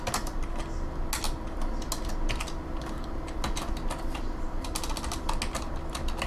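Computer keyboard typing: sharp keystroke clicks in short irregular bursts as code is typed.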